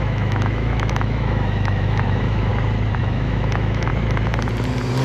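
Motorcycle riding over a rough stony dirt road, recorded from on the bike: a steady low engine and wind rumble with frequent small knocks and rattles from the bumpy road. Near the end the rumble turns into a steadier pitched drone.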